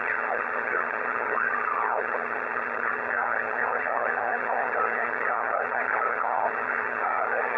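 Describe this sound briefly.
Speaker audio from the AD5GH Express Receiver, a homebrew HF amateur-band receiver in upper-sideband mode, as its tuning dial is turned up through the 20-metre band. There is a steady, narrow-band hiss of band noise, and garbled single-sideband voices slide up and down in pitch as the tuning sweeps past them.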